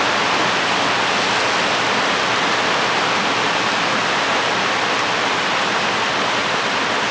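A handheld torch hissing steadily as it lights the fire starter and wood pellets in a pellet smoke tray, with two faint clicks near the end.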